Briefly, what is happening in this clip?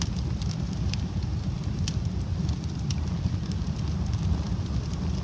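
Campfire burning shoes on a shoe rack.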